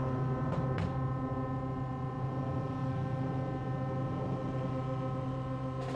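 Wind and brass ensemble (trumpet, trombone, tenor saxophone, tuba) holding one long, steady chord with a strong low note at the bottom. Two sharp taps come about half a second in, and a short rushing noise near the end.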